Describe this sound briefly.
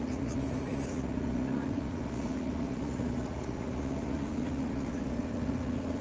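Boat engines running steadily under way, a constant low drone with a steady hum, heard from inside the passenger cabin.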